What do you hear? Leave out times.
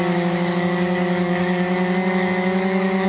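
Quadcopter's electric motors and propellers whining steadily, picked up close by the onboard camera, the pitch drifting slightly up and down as the throttle changes.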